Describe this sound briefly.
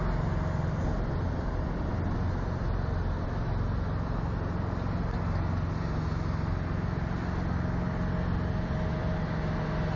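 Heavy diesel truck engine idling steadily: a low, even rumble with a constant hum.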